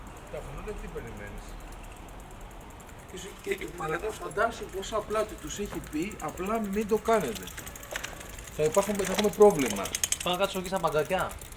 Berlin: Vermessungspunkt Friedelstraße / Maybachufer - Klangvermessung Kreuzkölln ::: 29.06.2012 ::: 02:07